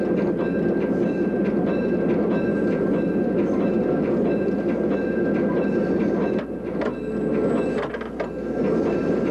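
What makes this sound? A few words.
diesel locomotive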